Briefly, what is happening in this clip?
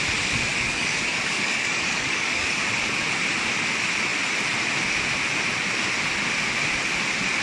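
Fast water rushing over rocks in the stream flowing out of a karst spring: a steady rushing hiss.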